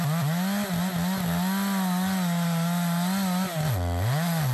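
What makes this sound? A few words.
chainsaw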